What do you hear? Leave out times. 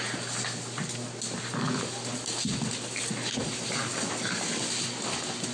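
Boston Terrier and puppies play-fighting: scattered scuffles and claw clicks, with a few short soft growls.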